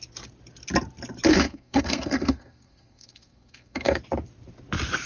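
Metal costume-jewelry brooches clinking and jangling against each other in several separate clatters, the loudest about a second in, with a soft rustle near the end.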